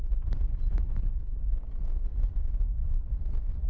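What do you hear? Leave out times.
Inside a vehicle's cabin on an unsealed dirt track: a steady low rumble of engine and tyres, with frequent short knocks and rattles from the rough surface.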